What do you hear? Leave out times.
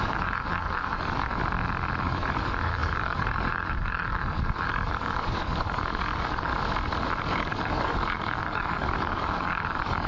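Steady rush of wind over the microphone mixed with the rolling noise of longboard wheels on asphalt at downhill speed.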